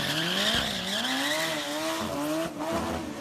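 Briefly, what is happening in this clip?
Drag-racing hatchbacks, one a Honda Civic EG, doing burnouts to warm up their slicks: engines revved hard up and down while the spinning tyres squeal against the track.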